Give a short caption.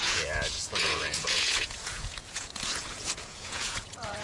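Boots crunching and scuffing on wet, slushy ice, with scattered knocks and clicks from handling the rod and rig.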